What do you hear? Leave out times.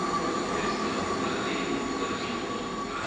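South West Trains Class 159 diesel multiple unit pulling away from the platform, its underfloor diesel engines running under power with a steady high whine over the rumble.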